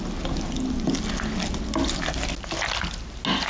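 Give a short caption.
A utensil stirring and folding mayonnaise-dressed potato salad in a glass bowl, with irregular knocks and clinks against the glass.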